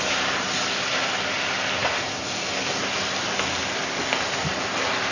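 Flat rice noodles stir-frying in a non-stick wok, a steady sizzling hiss as they are tossed with a spatula, with a few light clicks of the spatula against the pan. The sweet soy sauce has just gone in and is being stirred through.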